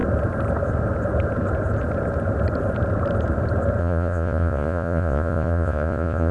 SBG, Gorg Negre - Torrent del Infern (hidro2)
Exploración con hidrófonos del torrente y la cascada.
20 July 2011, 15:07